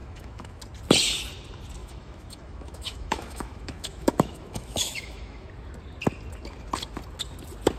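Tennis rally: a ball struck by rackets and bouncing on the court, a string of sharp knocks at uneven spacing. The loudest, about half a second in, is a hit near the microphone followed by a short hiss; the other knocks are fainter and more distant.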